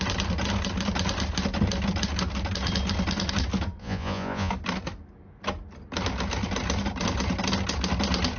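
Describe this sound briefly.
Halda manual portable typewriter being typed on fast: a rapid, dense clatter of type-bars striking the platen.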